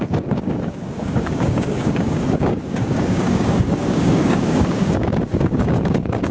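Strong wind buffeting the microphone in a loud, gusty rumble, with the rush of the sea under a square-rigged sailing ship running before the wind.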